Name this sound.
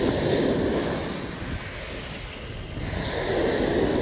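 surf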